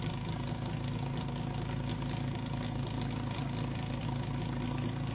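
Portable fire pump's small engine idling steadily, ready for the team's run.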